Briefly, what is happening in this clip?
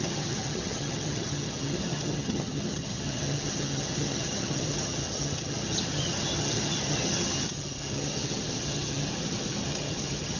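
Jet aircraft engines running steadily.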